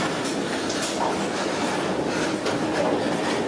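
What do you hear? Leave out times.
Footsteps of a line of passengers and the wheels of rolling carry-on cases rattling over a hollow jet bridge floor: a steady clatter with many small knocks, over a constant background din.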